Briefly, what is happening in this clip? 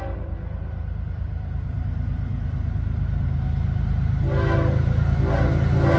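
A CSX freight train's diesel locomotive approaches, its low engine rumble growing steadily louder. Its air horn, a chord of several notes, sounds a long blast, a short one.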